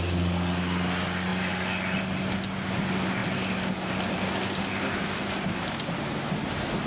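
Car engine running inside a moving vehicle, its hum dropping in pitch at the start and then holding steady, under a steady rushing of wind and rain on the car.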